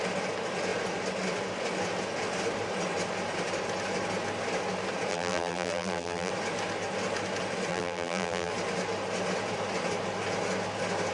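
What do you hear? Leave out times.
Kubota MZ755 tractor's diesel engine running steadily as the tractor drives along a road, heard from inside the cab with a steady low hum and a light rattle over it.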